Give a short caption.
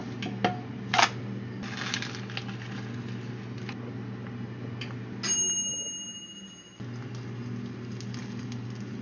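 Steady low electrical hum of a running kitchen appliance.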